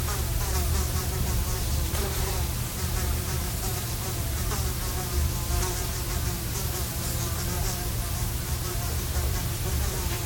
mosquito - fly - mosquito
mosquito voando de noite dentro de casa. Fly at home. Night.